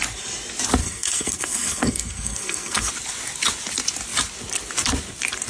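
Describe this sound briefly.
Hands kneading soft, water-moistened lavash dough in a large metal basin: irregular slaps and soft thumps as the dough is pushed and folded.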